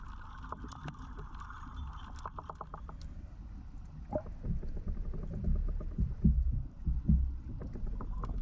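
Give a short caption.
Underwater sound picked up by a submerged GoPro.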